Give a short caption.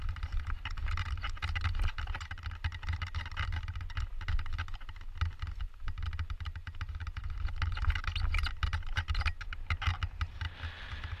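Mountain bike ridden fast down a dirt and gravel trail: a heavy wind rumble on the bike-mounted camera's microphone over the hiss of tyres on dirt and gravel, with constant clattering and rattling as the bike hits bumps.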